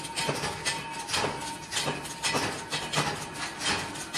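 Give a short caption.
Workshop machinery running with a steady hum, over frequent sharp metallic clinks and knocks of steel motor-stator laminations and press parts being handled.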